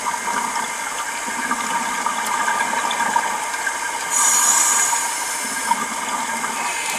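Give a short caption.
Scuba diver breathing through a regulator underwater.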